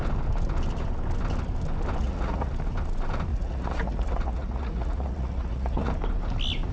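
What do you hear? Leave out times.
Toyota Veloz driving over a rough dirt track, heard from a roof-mounted camera: a steady low road rumble with frequent small knocks and rattles as the car rides over the bumps.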